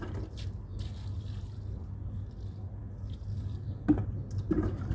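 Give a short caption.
Water poured from a small plastic scoop onto soil, splashing and dripping, with a couple of sharp clicks.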